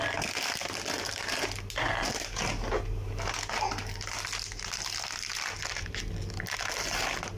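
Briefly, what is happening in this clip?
Plastic biscuit wrappers crinkling and tearing in irregular bursts as the packets are ripped open and handled.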